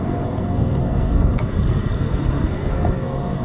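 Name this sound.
motor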